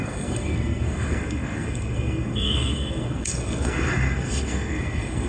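A crow cawing three times, with a single sharp click about three and a half seconds in, the loudest sound, over a low handling rumble.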